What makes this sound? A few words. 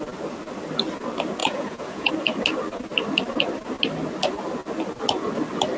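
stylus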